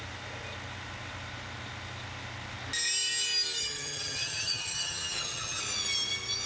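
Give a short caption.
Fire apparatus diesel engines running steadily at a fire scene.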